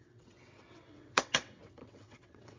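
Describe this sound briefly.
Cat-treat packet being handled.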